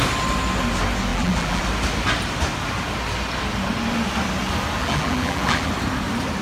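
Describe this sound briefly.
Sapporo streetcar A1200 'Polaris' low-floor tram pulling away from the stop and running off along the street track: a steady low rumble of motors and steel wheels on rail, slowly fading as it goes.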